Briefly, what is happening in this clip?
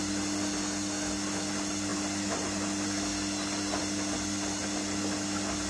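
Gorenje front-loading washing machine turning its drum during the wash.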